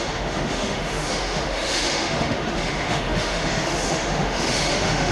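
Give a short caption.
Trains running slowly over station pointwork.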